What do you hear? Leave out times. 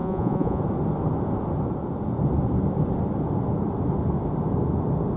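Steady rumble of road and rail noise heard from inside a car pacing a CSX freight train.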